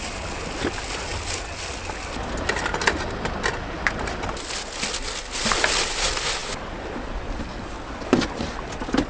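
Folding camp chairs and a table being packed up: scattered knocks and clatter over a steady low outdoor rumble.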